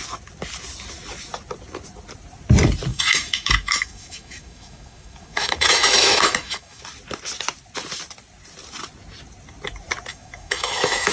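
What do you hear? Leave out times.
Smartphone retail box being unpacked by hand: bursts of tearing, crinkling and rustling of packaging, with a few sharp knocks of cardboard being handled.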